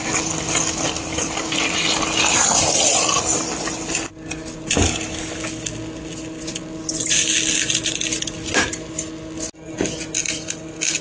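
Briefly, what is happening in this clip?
Kitchen cooking sounds: water running and splashing, with scattered clinks and knocks of pots and utensils.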